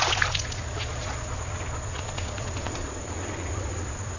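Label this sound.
dog splashing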